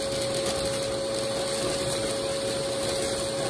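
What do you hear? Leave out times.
Vacmaster vacuum running steadily with a constant whine. Its wand is sucking up beads, sequins and buttons, which crunch and rattle as they go up the tube.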